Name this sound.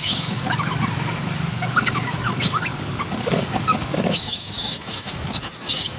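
baby monkey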